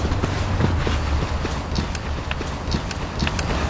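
Irregular light taps and knocks, several a second, over a low steady rumble.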